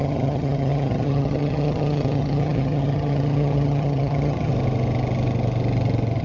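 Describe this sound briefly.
Yamaha Kodiak 700 ATV's single-cylinder engine running steadily while the quad is ridden along a dirt trail.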